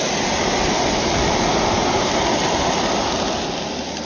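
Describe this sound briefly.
Steak sizzling in a pan on a camp stove.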